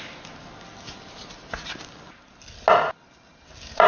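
Kitchen knife slicing through a dragon fruit and striking a wooden cutting board, with two sharp chops about a second apart in the second half. They follow faint soft handling of the fruit at first.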